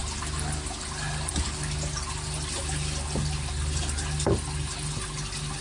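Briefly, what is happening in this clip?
Water splashing and trickling from a pipe into a shallow plastic tray, over a low steady hum.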